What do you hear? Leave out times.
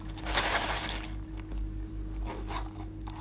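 Hands working slime and its ingredients: a few short bursts of scraping and crinkling.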